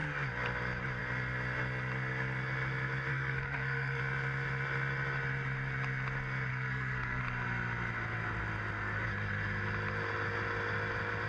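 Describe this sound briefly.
KTM 125 Duke's single-cylinder four-stroke engine running under way, heard from on board the motorcycle.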